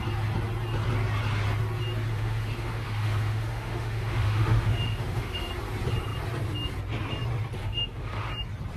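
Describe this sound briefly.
Dump truck's diesel engine running under load as the tipper bed unloads soil.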